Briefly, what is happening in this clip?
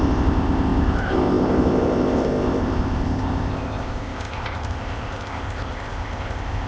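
Vehicle engine running steadily, heard from inside the cab.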